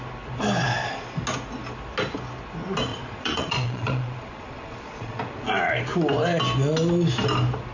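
Steel hand tools clinking and knocking against each other as a wrench is fitted to a clutch removal tool on a small engine's flywheel and worked to loosen the clutch; a scattering of sharp metallic clicks.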